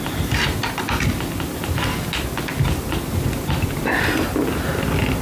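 Resealable plastic screw-top stopper being twisted onto a glass sparkling wine bottle: faint, irregular small ticks and scrapes from the threads, with no clear double click of a full seal.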